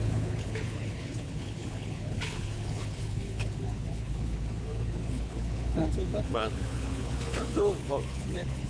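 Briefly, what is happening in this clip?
A steady low engine hum from a nearby idling motor vehicle.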